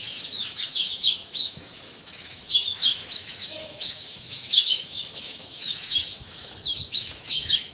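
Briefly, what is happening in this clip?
Pencil scratching on paper in quick, short drawing and hatching strokes: a dense, high-pitched scratchy hiss with brief pauses between runs of strokes.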